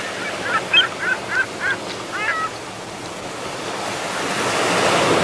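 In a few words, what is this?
ocean waves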